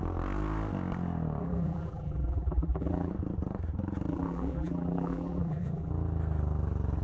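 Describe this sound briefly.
Straight-piped Yamaha XT trail bike's single-cylinder engine, ridden and revving up and down through the gears.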